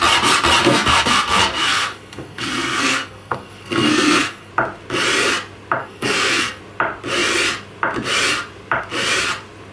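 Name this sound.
hand sanding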